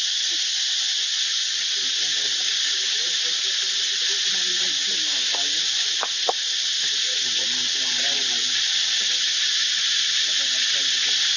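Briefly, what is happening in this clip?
Steady, high-pitched chorus of insects such as crickets or cicadas.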